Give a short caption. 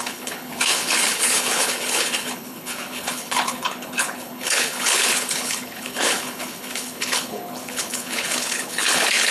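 Scattered light clicks, knocks and rustling from plastic containers, scoops and bags of shake ingredients being handled on a counter, with voices talking in the background. A faint steady hum runs underneath.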